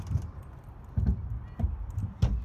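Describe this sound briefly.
Kick scooter rolling over concrete ramps, its wheels rumbling and its frame rattling.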